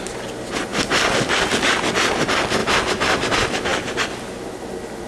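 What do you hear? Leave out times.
Plastic shaker bottles squeezed and shaken to dust white powder and glitter over chalk blocks, in two runs of rapid crackly puffs and rattles.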